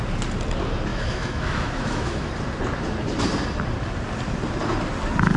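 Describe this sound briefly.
Railway station concourse ambience: a steady hubbub of a busy, echoing hall, with a few short sharp clicks and knocks.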